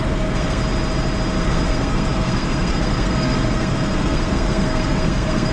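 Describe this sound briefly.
Helicopter in flight heard from inside its cabin: a loud, steady rush of rotor and engine noise with a constant high whine running through it.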